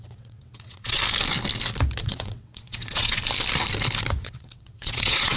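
Cellophane-wrapped football card packs being torn open and crinkled by hand, in four short bursts about a second long each with brief pauses between them.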